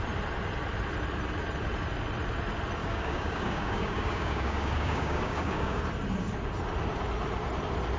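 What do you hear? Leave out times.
A heavy vehicle engine running steadily, its low rumble swelling and easing now and then.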